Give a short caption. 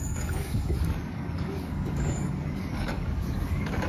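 Peterbilt 320 automated side-loader garbage truck running at the curb.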